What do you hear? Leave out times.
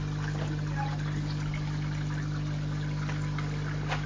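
Water trickling and splashing steadily into a garden pond, with a steady low hum underneath.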